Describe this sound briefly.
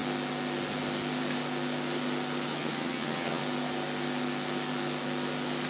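Steady electrical mains hum with hiss from the recording setup, with a few faint clicks now and then.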